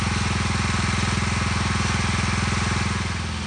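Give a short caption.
A boom lift's engine running steadily at constant speed.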